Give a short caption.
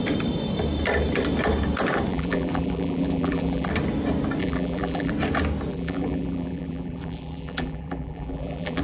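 Irregular clicks and light knocks over a steady low hum.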